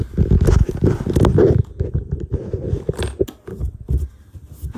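Bedding and pillows rustling and thumping close to the microphone as a bed is being made, with sharp clicks and knocks among the rustling. Loudest in the first two seconds, then dying away near the end.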